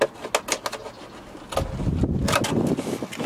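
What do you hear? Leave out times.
Scissors snipping through the thin plastic of a plastic bottle: a string of sharp snips and crackles.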